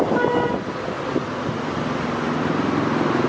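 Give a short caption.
Roadside traffic noise: a steady wash of passing vehicles.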